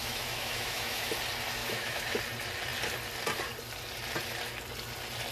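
Cabbage and carrot slices sizzling in a hot pan as they are stir-fried with a wooden spatula, with a few knocks of the spatula against the pan, the loudest about halfway through. The sizzling cuts off suddenly near the end.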